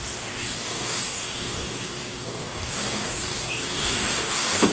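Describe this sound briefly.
Slot cars racing: their small electric motors whine in many overlapping rising and falling sweeps as the cars speed up and slow down around the track.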